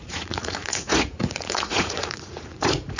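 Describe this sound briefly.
Hands squeezing, folding and stretching a large mass of glossy slime, giving irregular wet clicks, pops and crackles as air pockets burst.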